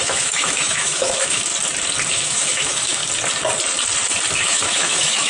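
Batter-coated chicken strips sizzling and crackling as they shallow-fry in medium-hot oil, a steady hiss that cuts off suddenly near the end.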